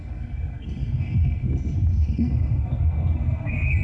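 Irregular dull thuds of players' feet and the ball on a wooden sports-hall floor, with a short high-pitched squeak or call near the end.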